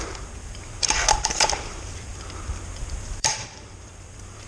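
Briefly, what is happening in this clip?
Airsoft gunfire: sharp clicks in quick groups of two to five.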